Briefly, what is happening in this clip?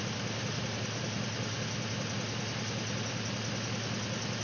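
Truck engine idling steadily, its low hum even and unchanging throughout.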